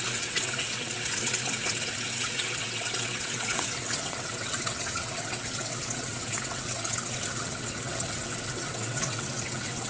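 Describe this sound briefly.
Water in a koi pond splashing and trickling steadily, with a low steady hum underneath.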